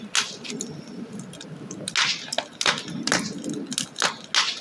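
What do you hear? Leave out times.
Wood fire burning in a mesh-screened fire pit, crackling with irregular sharp pops and snaps over a soft low rush of flame.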